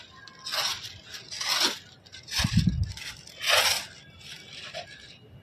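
Kite string rasping as it is tugged and pulled in by hand, a short scraping hiss about once a second, with a dull low thump about halfway through.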